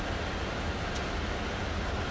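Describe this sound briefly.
Steady low rumble of a Boeing 747-400 flight deck in flight on approach.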